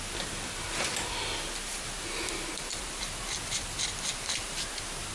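Small carburetor being handled while its bottom cover is fitted: scattered light clicks and taps of metal parts against each other, with faint rubbing.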